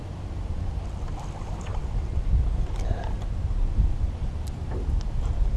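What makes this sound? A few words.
wind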